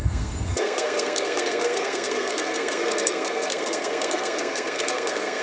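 Vegetable peeler scraping the skin off an apple, a faint, dense run of small scratches starting about half a second in.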